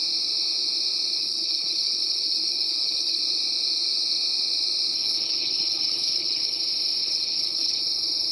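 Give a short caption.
Chorus of night insects such as crickets, a steady high-pitched trilling without pause.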